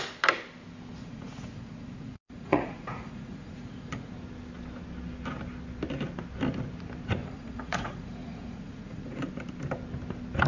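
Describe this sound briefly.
Scattered sharp clicks and knocks of pliers against the metal mounting plate and plastic hose and wire fittings of a De'Longhi espresso machine as a hose and wire connectors are pulled off.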